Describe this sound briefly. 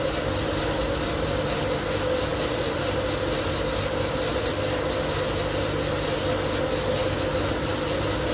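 12 kg Probat Probatone P12 Series 2 drum coffee roaster running: a continuous, even machine whir with a steady hum, and no cracking of beans.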